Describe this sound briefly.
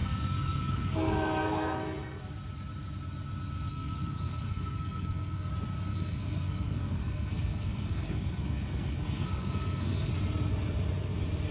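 Diesel-hauled freight train passing close by.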